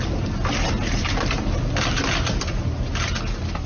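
Classroom noise as children take out their readers and open them: irregular rustles and clicks over a steady low hum.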